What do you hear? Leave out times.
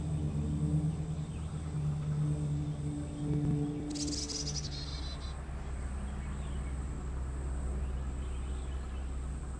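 Outdoor ambience dominated by a steady high-pitched insect drone, with faint scattered chirps.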